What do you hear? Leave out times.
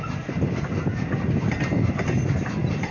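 Railroad passenger coaches rolling past close by: a steady rumble of steel wheels on the rails with repeated clicks as the wheels cross rail joints.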